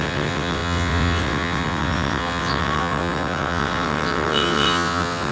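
Road traffic at a busy junction: a steady rumble of passing vehicles, with a deeper engine drone about half a second in.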